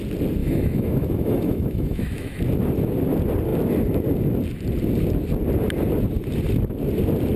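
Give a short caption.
Wind buffeting the microphone of a skier's camera during a fast downhill run in a snowstorm: a loud, unsteady, deep rumble with a few brief lulls.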